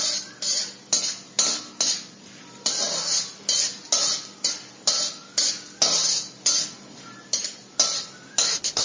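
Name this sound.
ladle stirring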